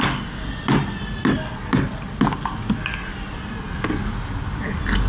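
Sharp knocks of a hard plastic cup handled by a toddler, about six in a row roughly half a second apart, then a few fainter ones.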